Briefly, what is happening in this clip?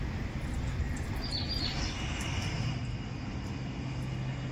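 Low steady hum of an idling engine over outdoor rumble.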